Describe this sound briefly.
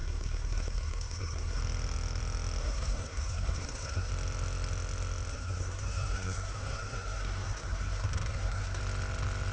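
A 1964 Velosolex moped's small two-stroke engine running under way.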